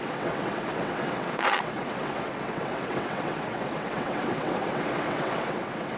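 Steady hiss of a light aircraft's cockpit intercom audio during taxi. About one and a half seconds in, it is broken by a single short, loud burst of static.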